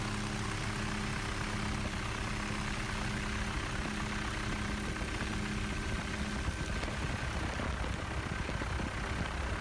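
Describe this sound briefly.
Helicopter in flight: steady rotor and engine noise mixed with wind rush.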